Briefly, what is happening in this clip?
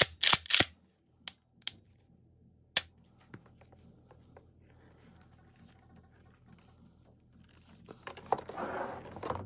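Sharp clicks and clacks of a Benelli Super Vinci shotgun being handled over its plastic hard case, parts knocking and snapping.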